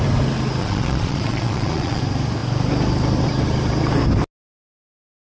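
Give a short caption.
Motorbike engine running at a steady low hum, mixed with road and wind noise.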